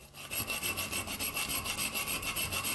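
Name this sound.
file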